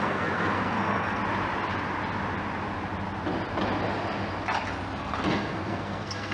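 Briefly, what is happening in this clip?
Demolition excavator's diesel engine running steadily.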